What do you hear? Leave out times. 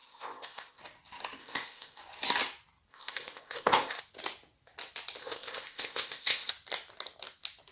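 Small cardboard box being opened by hand and a circuit board pulled out of its plastic bag: a run of irregular crinkles, rustles and small clicks.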